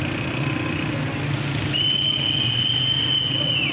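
An engine runs steadily with a low pulsing rumble. About halfway in, a long, high, steady tone like a whistle blast sounds for about two seconds and dips slightly in pitch as it ends.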